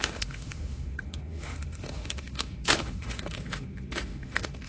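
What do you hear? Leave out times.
Baby macaque crunching and chewing a wafer ice-cream cone: an irregular run of short crisp crunches, a few louder bites among them, with foil wrappers crinkling now and then.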